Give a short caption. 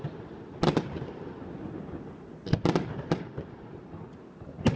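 Fireworks display.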